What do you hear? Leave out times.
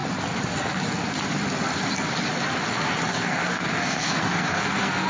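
A car driving past on a wet street.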